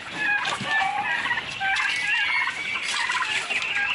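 A flock of domestic turkeys gobbling, many short overlapping calls.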